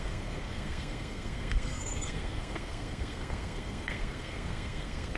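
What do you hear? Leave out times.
Uneven low rumble of wind and movement on a camera carried by a runner climbing concrete stairs, with short bird chirps now and then.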